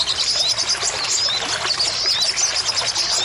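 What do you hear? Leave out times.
Rain falling and water pouring steadily, with a small songbird twittering in quick high chirps throughout.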